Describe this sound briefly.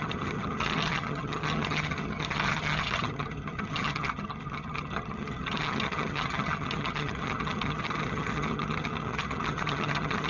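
Steady, continuous rumbling noise of a moving vehicle, with no distinct engine note standing out.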